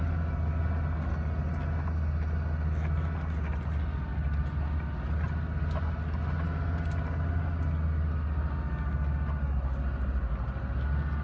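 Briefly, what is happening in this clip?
Off-road 4x4's engine running steadily at low revs while crawling down a rough dirt track, with scattered light rattles and knocks from the vehicle.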